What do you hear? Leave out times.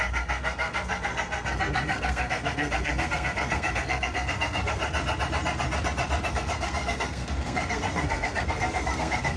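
Steam-locomotive sound from the onboard sound unit of a battery-powered, radio-controlled 32mm gauge model of the Ffestiniog 0-4-0 "Prince": a rapid, even exhaust beat as it runs along under power, with a steady low rumble beneath.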